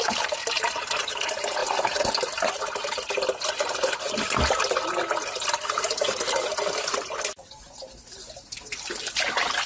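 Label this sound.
running water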